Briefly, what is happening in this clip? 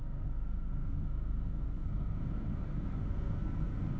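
Isuzu MU-X turbodiesel idling in park at about 750 rpm, heard from inside the cabin, with the air-conditioning blower being turned up from minimum to full.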